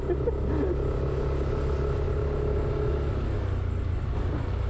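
Motorcycle engine running at a steady cruise while riding, with a constant drone and road rumble.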